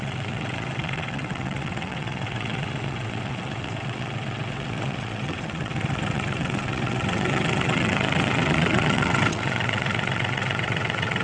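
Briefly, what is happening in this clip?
Yanmar EF393T tractor's diesel engine running steadily under load as it drives a rear rotary tiller through the soil.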